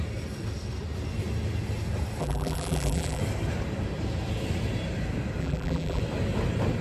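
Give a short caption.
Freight cars of a CSX manifest train, covered hoppers and gondolas, rolling past at close range, their steel wheels running on the rails.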